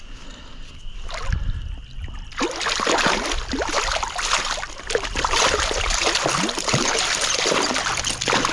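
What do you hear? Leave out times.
Water splashing and sloshing as a hooked brown trout thrashes at the surface of a small stream.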